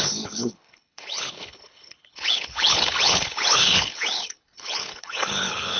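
1/16 RC monster truck's 5900kv brushless motor revving in four throttle bursts, with a high whine that rises sharply in pitch. The tyres spin and spray sand, adding a hiss.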